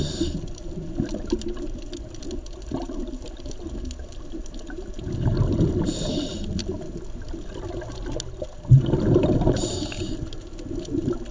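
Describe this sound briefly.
Scuba diver breathing through a regulator underwater.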